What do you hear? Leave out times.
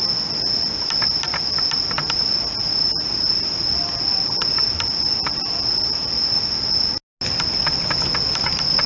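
Crickets trilling steadily at a high pitch in the background, overlaid by scattered small clicks and crunches of cats eating dry kibble off newspaper.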